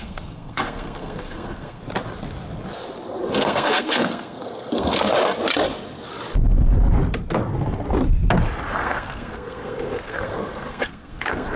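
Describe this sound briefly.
Skateboard wheels rolling on concrete, broken by repeated sharp clacks and thuds of the board hitting the ground.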